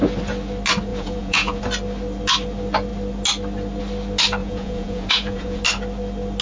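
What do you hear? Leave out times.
Kitchen knives being lifted off a wooden cutting board and snapped onto magnetic knife stands.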